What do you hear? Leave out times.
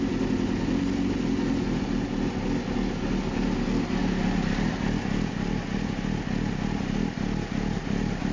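A 1998 Honda Hornet 600's warmed-up inline-four engine idling steadily through unbaffled Devil slip-on shotgun exhaust pipes.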